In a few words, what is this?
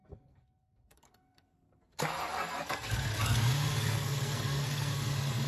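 car engine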